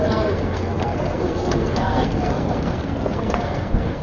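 Footsteps on a concrete sidewalk and general outdoor street sound, with faint distant voices and a steady low hum underneath.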